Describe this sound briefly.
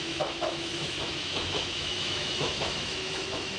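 Cabin noise of a Toyama Chiho Railway electric train under way: a steady rumble of wheels on the rails with a steady hum and occasional clicks from the track.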